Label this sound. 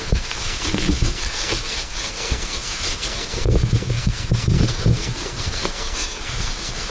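towel rubbing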